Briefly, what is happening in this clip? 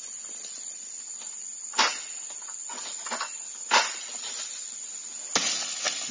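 A steady high-pitched insect chorus in the plantation.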